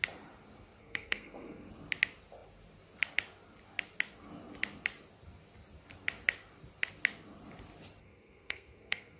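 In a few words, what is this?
remote control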